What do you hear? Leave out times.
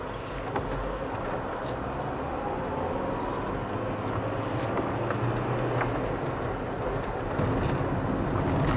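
A car driving through city traffic: steady engine and tyre-on-road noise, with the engine note rising and falling as the car speeds up and slows.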